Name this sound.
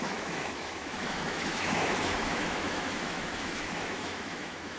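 waves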